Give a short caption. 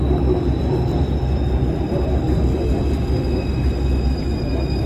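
Steady low rumble of an underground rail station concourse, with a few faint high-pitched whines held throughout, heard from an escalator going down.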